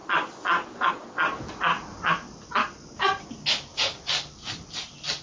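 Two men laughing hard: a long run of rhythmic bursts of laughter, about three a second, loudest at the start and tapering off.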